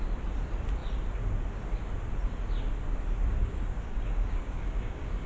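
Steady low rumbling background noise, with faint short high chirps about once a second.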